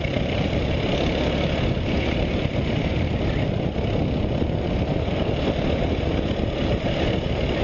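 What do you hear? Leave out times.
Go-kart engine running at racing speed, heard from on board the kart, its pitch rising and falling gently through the corners over a constant rush of wind and road noise.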